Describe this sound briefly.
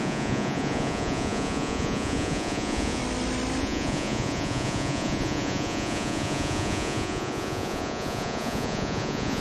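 Engines at full throttle in a high-speed acceleration run, with heavy wind rush on an outside-mounted microphone. The engine note climbs in pitch through several gear changes.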